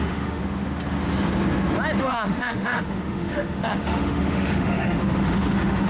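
Vehicle engines running steadily in slow street traffic, a low, even drone. There are voices around one and a half to two and a half seconds in and a short high beep at the very start.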